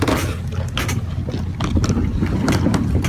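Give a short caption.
Kittens scuffling and wrestling on soft bedding.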